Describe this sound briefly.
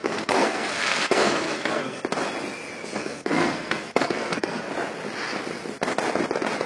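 Fireworks and firecrackers going off without pause: a dense crackle of rapid pops with many sharper bangs scattered through it.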